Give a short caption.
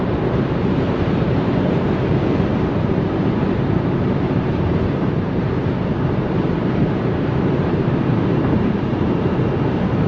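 Steady tyre and wind noise of a Seres 3 electric SUV driving at speed, heard inside the cabin, with no engine sound.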